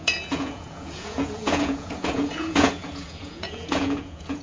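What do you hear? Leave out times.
Wooden spoon stirring mango pieces through freshly added water in a metal cooking pot, with irregular knocks and scrapes against the pot's side.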